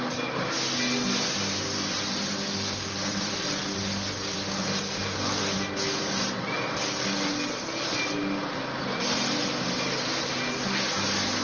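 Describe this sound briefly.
Compressed-air paint spray gun hissing as it sprays a car's body panels.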